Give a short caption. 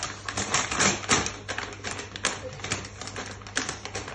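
A dog rummaging with its head in a paper bag of dry kibble.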